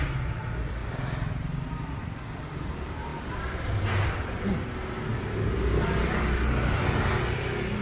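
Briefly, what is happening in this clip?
Street traffic: motor scooters and cars passing close by on a narrow street, their small engines rising and fading in turn over a steady background rumble.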